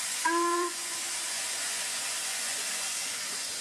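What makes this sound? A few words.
steam locomotive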